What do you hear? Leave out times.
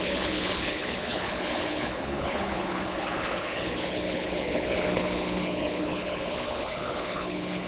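Electric Kärcher pressure washer running with a steady hum from its motor and pump, and the hiss of its water jet spraying into an intercooler core to flush out packed-in debris.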